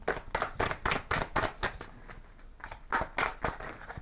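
A tarot deck being shuffled by hand: a quick run of papery card slaps and flicks, about seven a second, with one louder slap a little after three seconds in.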